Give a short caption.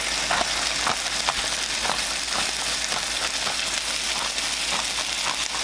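Striped bass fillets frying in hot olive oil in a pan.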